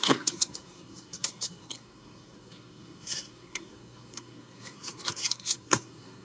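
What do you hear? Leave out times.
Cardstock being folded, pressed and stuck down by hand.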